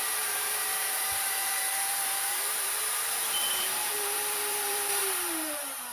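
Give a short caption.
Small metal lathe running under power with a steady motor whine.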